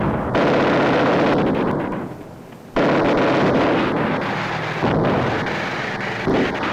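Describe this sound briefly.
Battle noise of infantry combat: dense rifle and machine-gun fire mixed with explosions, almost without pause.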